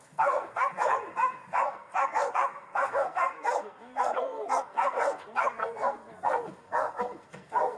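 Bay dogs barking rapidly and without a break, holding a sow at bay.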